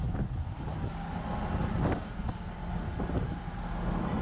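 Fishing boat's engine running steadily, with a few brief knocks over the hum, the clearest about two seconds in.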